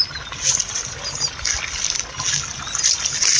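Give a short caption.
Many small birds chirping and twittering in the background.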